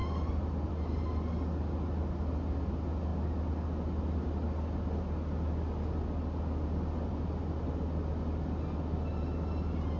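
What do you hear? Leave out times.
Inside a diesel railcar: a steady low engine hum and rumble.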